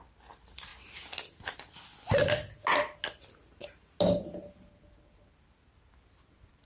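Hard plastic objects being handled and set down: a soft rustle, then about half a dozen sharp clacks over two seconds, the last one ringing briefly. A couple of faint clicks follow.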